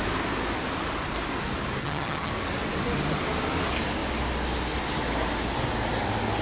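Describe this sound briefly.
Steady hiss of street traffic on a wet road, with a low rumble underneath.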